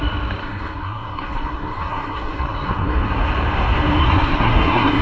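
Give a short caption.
Motorcycle riding on the road: engine running under road and wind noise.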